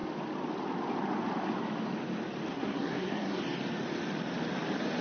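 Road traffic: a passing vehicle's engine, slowly growing louder.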